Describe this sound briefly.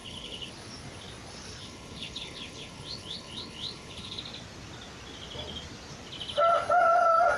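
Small songbirds singing faintly, in short trills and quick runs of high notes.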